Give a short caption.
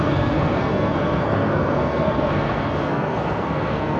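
Airbus A320-214's CFM56-5B turbofan engines running at low taxi power as the airliner taxis: a steady jet engine noise with a few faint held tones.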